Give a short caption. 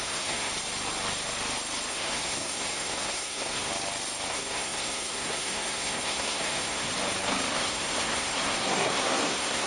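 AgustaWestland AW139 twin-turbine helicopter taxiing with its rotors turning: a steady high turbine whine over the rotor noise.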